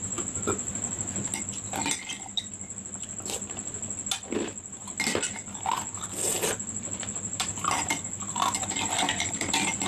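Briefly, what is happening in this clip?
Ice cubes being crunched and chewed close to the microphone, with a metal spoon clinking and scraping against a glass mug as ice is scooped out. A steady high-pitched whine runs underneath.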